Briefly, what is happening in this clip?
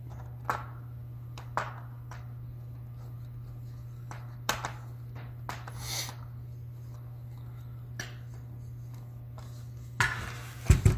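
Scattered light clicks and taps of a hand screwdriver working a screw into a laptop's plastic top case, over a steady low hum.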